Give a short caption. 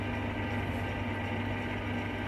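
A metal lathe runs with a steady whine while a boring bar cuts an internal thread inside a steel hydraulic cylinder barrel.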